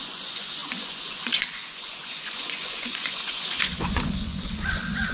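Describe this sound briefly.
Insects buzzing steadily in a high, even band.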